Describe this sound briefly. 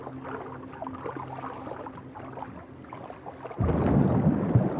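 Water sounds with soft bubbling and gurgling.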